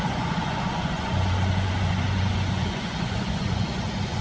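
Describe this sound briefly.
Massey Ferguson 6290 tractor running under way, pulling a Krone Comprima round baler-wrapper.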